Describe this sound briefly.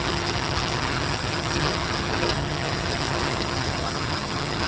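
Steady rush of water.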